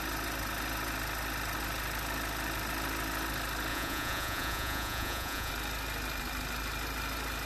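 Audi TT 2.0 TFSI turbocharged four-cylinder engine idling steadily, its vacuum pump and high-pressure fuel pump roller tappet newly replaced; the pump noise can still be heard but is not very loud at all.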